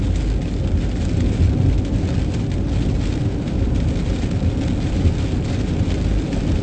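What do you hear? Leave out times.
Steady road noise of a vehicle driving on a wet motorway in the rain: a low rumble with the hiss of rain and wet tyres, unchanging throughout.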